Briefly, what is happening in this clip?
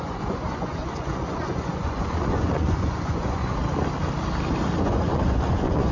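Wind buffeting the microphone while moving along, a dense steady rumble with constant flutter, over the low running of a vehicle's engine.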